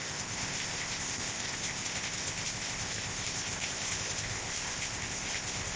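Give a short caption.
Steady rain falling on a lawn, a driveway and parked cars: a dense, even hiss of countless drops.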